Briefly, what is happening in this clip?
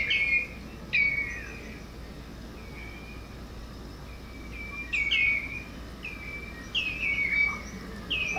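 Common redshank flight calls.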